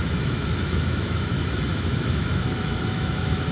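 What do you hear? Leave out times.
Car cabin noise while driving: a steady low rumble of road and engine noise with a thin, constant high whine above it.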